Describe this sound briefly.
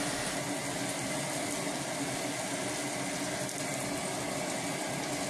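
Rice cooking in tomato broth in a pan: a steady sizzling, bubbling hiss.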